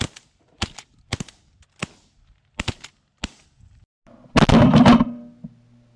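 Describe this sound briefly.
Several shotguns firing a ragged volley into a passing flock of pigeons.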